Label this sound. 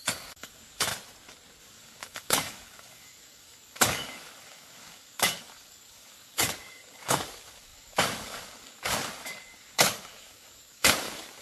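machete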